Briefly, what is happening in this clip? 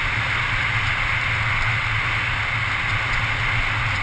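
Steady wind rush over a handlebar-mounted GoPro HD with the rumble of mountain-bike tyres rolling fast on asphalt during a downhill descent.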